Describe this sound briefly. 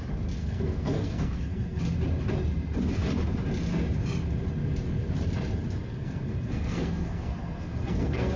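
Passenger train running on the rails: a steady low rumble with irregular clicks and clatters of the wheels over the track, heard from inside the train.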